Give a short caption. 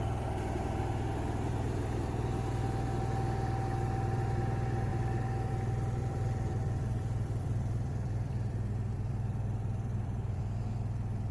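A vehicle engine idling steadily: a constant low hum.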